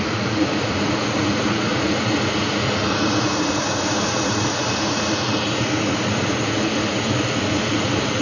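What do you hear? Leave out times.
Steady rushing hiss of moving air from workbench equipment.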